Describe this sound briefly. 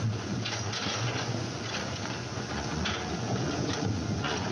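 Komatsu PC200 hydraulic excavator's diesel engine running steadily under load as its bucket digs into a rocky riverbed, with rocks knocking against the bucket several times.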